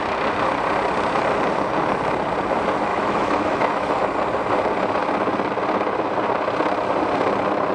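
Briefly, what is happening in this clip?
McDonnell Douglas MD 902 Explorer twin-turbine NOTAR helicopter flying overhead, its five-bladed main rotor and turbines making a steady, continuous noise.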